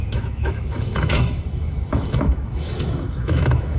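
Hand-handling noises of a replacement carburetor being fitted onto a Ryobi HT26 hedge trimmer engine: a few light clicks and knocks of plastic and metal parts, with some rubbing, the loudest knock about a second in.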